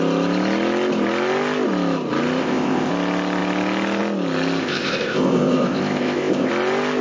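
Race car engine revving hard during a burnout while the rear tyres spin and smoke. Its pitch creeps upward, then dips sharply and climbs back about six times, with a hiss running over it.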